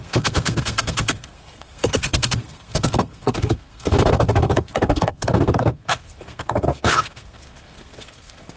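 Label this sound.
knife chopping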